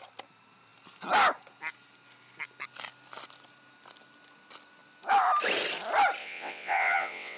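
Dog barking: one loud bark about a second in, then several barks in quick succession from about five seconds in.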